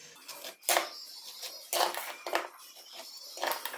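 A knife clinking and scraping against a small steel bowl while scooping sauce and spreading it on slices of bread, a few short scrapes and clinks about a second apart.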